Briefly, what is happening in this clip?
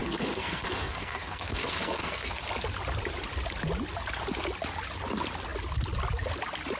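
Water splashing and trickling, with many small irregular splashes or knocks, over a low rumble of wind on the microphone.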